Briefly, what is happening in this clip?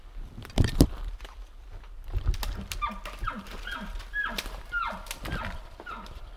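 Dry sticks snapped by hand to imitate elk moving through the timber.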